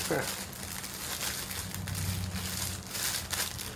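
Clear plastic bag packaging crinkling irregularly as it is handled.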